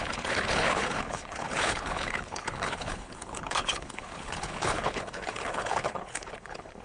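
Camouflage plastic tarp rustling and crinkling as it is handled and unhooked, with two sharp clicks a little after the middle as metal S-hooks come off their hangers.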